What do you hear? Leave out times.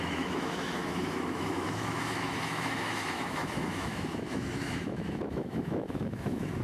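Ford F-350 dually pickup running hard and steadily as it spins donuts in the snow.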